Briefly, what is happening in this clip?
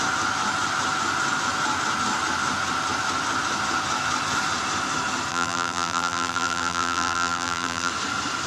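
Manual vertical milling machine running an end mill through a steel motorcycle springer fork tree: a steady machine run with a continuous high whine over the spindle noise.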